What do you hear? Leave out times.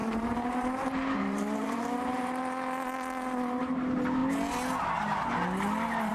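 Nissan 350Z drift car's engine revving hard during a tandem drift, heard from inside the cabin, with the tyres squealing and skidding. The revs climb and fall again and again, dropping deeply several times as the car changes direction.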